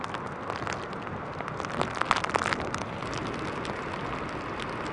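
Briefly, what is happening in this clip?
Heavy hurricane surf breaking and rushing over rocks, mixed with wind and a dense crackle of rain and spray.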